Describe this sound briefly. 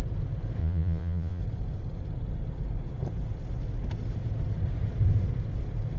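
Steady low rumble of a car driving on a snow-covered road, heard from inside the cabin.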